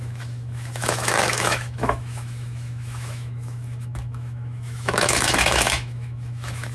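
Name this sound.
playing cards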